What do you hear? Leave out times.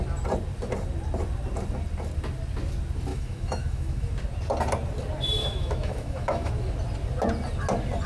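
Irregular sharp metallic clicks and clinks of a steel T-handle box spanner working bolts on a baler's steel side plate, about a dozen spread unevenly through the stretch, over a steady low hum.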